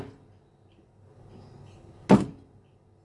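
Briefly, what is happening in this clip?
Cleaver chopping through chilies and striking a thick round wooden chopping block.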